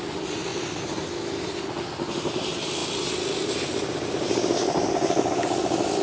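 Motorized pesticide sprayer running steadily while spraying, with a hiss of spray coming in about two seconds in. The motor gets louder and more pulsing in the second half.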